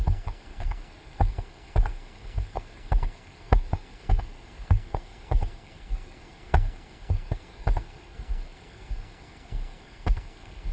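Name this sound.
footsteps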